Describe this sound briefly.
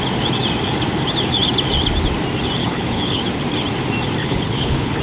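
Small birds chirping and twittering in short high calls, scattered all through, over a steady low outdoor hiss.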